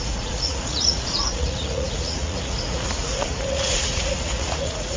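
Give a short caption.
Rural outdoor ambience: small birds chirping faintly, with a few brief rustles through vegetation and a low rumble of wind on the microphone.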